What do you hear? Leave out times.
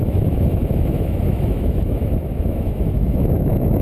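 Wind buffeting the microphone of a camera worn by a paraglider pilot in flight.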